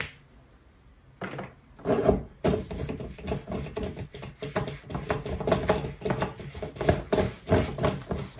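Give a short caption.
Paintbrush scrubbing quickly back and forth across a stretched canvas, blending wet acrylic paint.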